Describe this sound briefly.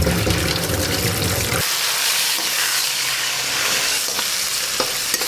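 Hakka noodles stir-frying in a wok: a steady sizzle, with a spatula tossing the noodles and now and then clicking against the pan.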